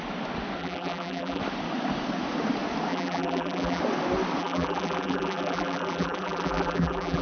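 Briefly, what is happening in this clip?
Steady rushing of a creek, with a few light knocks here and there.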